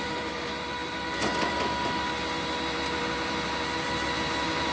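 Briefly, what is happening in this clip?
Rollback tow truck's engine and hydraulic winch running steadily while pulling a car.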